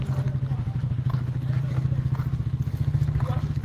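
A small engine, like a motorcycle's, running steadily at low revs, a continuous low drone. Faint voices come in near the end.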